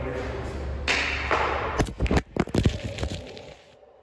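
A hockey puck smacks into the camera about halfway through with a sharp crack. A quick run of knocks and clatter follows as the camera is knocked down, then the sound drops away sharply near the end.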